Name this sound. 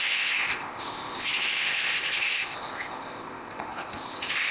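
bird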